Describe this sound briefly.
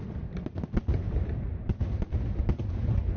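Aerial fireworks display: many sharp shell bangs in quick, irregular succession over a steady low rumble.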